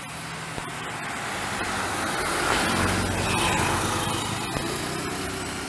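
A motor vehicle passing on the road: engine hum and tyre noise swell to their loudest about halfway through, then fade away.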